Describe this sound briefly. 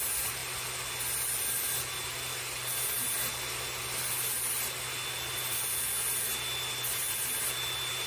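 DeWalt angle grinder running with a steady high whine while its disc grinds the steel cutting teeth of a hedge trimmer blade to sharpen them.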